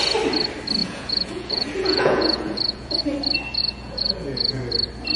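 Cricket chirping: an even series of short high chirps, about three a second, with a thin steady high whistle coming in partway through.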